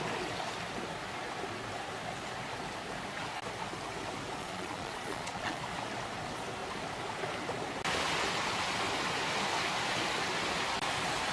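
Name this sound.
stream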